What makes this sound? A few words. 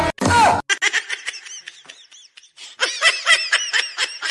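laughter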